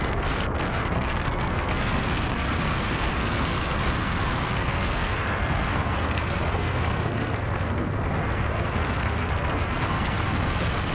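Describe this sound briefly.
Motorcycle engine running steadily at road speed under a heavy rush of wind on a bike-mounted camera's microphone.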